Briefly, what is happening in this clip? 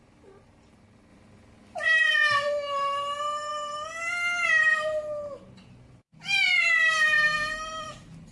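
Male domestic cat yowling angrily.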